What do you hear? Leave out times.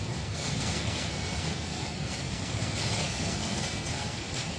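A 71-605A (KTM-5) tramcar under way, heard from inside the passenger saloon: the steady low rumble of steel wheels on the rails with irregular clatter and rattle throughout.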